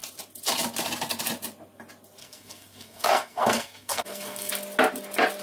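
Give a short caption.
A stainless steel pot and metal utensils clinking and knocking at irregular intervals as they are handled.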